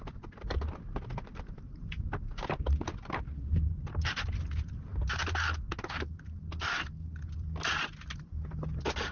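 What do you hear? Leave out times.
Clicks, knocks and scrapes of hands and hand tools working on a motorcycle's plastic fairing and GPS mount, with stretches of low rumble.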